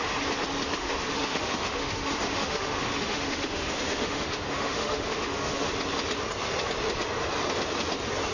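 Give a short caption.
Indian Railways WAP-4 electric locomotive at speed sounding its horn: a long blast.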